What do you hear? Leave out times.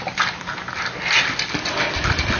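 Toy poodle eating from its food bowl: quiet, irregular clicks of eating.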